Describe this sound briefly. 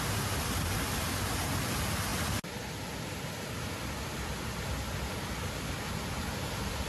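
A steady rushing hiss with no distinct events.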